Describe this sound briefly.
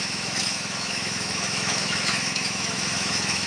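Portable organic-waste shredder running on its small engine: a steady drone with a high whine, and scattered clinks and rattles as material is fed in and chopped.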